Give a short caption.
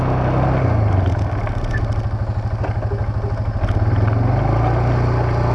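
Engine of a plow vehicle running steadily as it drives and plows a snowy road: a loud, deep, even drone that wavers a little in pitch and dips briefly a few times.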